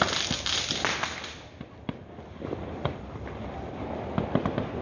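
Aerial fireworks crackling in a dense, rapid burst of pops for about the first second and a half. Scattered single sharp knocks follow.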